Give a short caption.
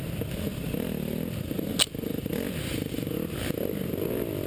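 Off-road dirt bike engine at race pace on a wooded trail, heard close from the rider's helmet. Its note keeps climbing and dropping as the throttle is worked through the turns.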